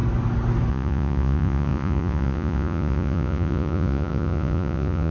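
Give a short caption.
Inside the cabin of a 1964 Morris Mini 850 at a steady cruise: the 848 cc A-series four-cylinder engine and its larger-bore exhaust give a steady drone, over tyre and road noise.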